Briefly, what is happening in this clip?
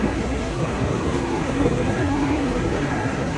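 Cielle Beta CNC machine running inside its enclosure: a steady mechanical whir and hum with a faint high-pitched whine held throughout.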